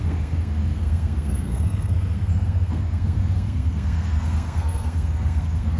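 Steady low rumble of outdoor background noise at an even level; the rooster does not crow.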